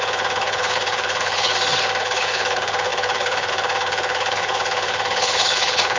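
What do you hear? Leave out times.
Cine film projector running.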